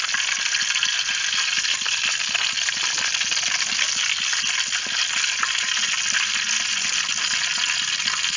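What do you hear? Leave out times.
Pieces of meat deep-frying in hot oil in a steel wok, sizzling steadily.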